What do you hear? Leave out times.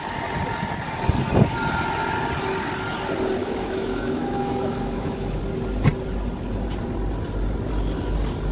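Inside an Alstom-built electric commuter train carriage.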